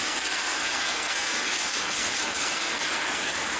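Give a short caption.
Russian freight train passing close by: a steady, loud rush of wagon wheels running on the rails, with faint clicks.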